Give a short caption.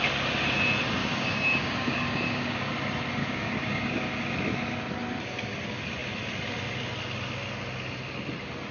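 Diesel engines of a Caterpillar backhoe loader and a 325B tracked excavator running steadily under work, with occasional knocks.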